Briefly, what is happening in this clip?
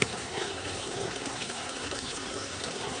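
Pond water trickling and splashing steadily.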